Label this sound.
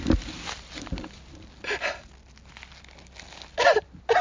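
gasping man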